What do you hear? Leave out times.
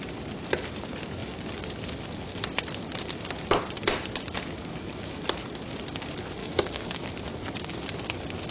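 Wood logs burning in a fireplace: a steady hiss of the fire with frequent sharp crackles and pops, and a handful of louder snaps scattered through.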